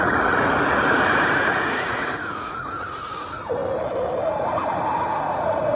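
Handheld gas plumbing torch burning with a steady, loud hiss while heating copper to sweat (solder) female adapters onto copper pipe. A little past halfway the hiss drops to a lower, narrower, wavering tone.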